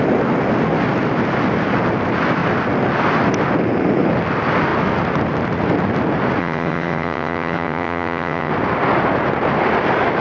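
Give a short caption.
Wind rushing over the microphone of a skier's body-worn camera during a downhill run, mixed with the hiss of skis sliding on packed snow.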